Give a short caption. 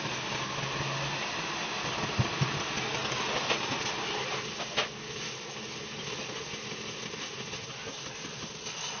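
Oxy-fuel cutting torch hissing steadily as its flame cuts through a steel disc, with a few sharp clicks.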